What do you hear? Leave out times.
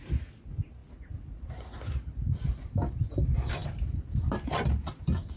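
Steady high-pitched drone of insects.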